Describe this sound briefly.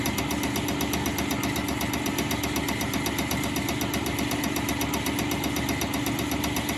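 Caterpillar C7/C9 HEUI diesel injector firing on a test bench: a fast, even ticking that never lets up, over the steady hum of the bench's motor and pump.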